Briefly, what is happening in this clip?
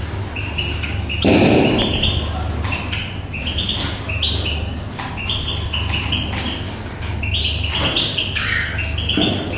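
Java sparrow chicks calling with rapid, repeated high cheeps.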